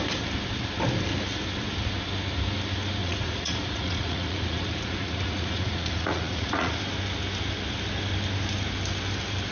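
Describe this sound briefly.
Steady faint sizzle of ghee-brushed bread on the hot plates of an electric sandwich maker, with a few short clinks and scrapes of a spoon against a glass bowl.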